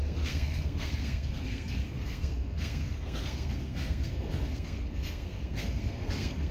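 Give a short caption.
Indian Railways goods train of open-top steel wagons rolling past close by: a steady loud rumble with a rapid, irregular clacking of wagon wheels over the rail joints.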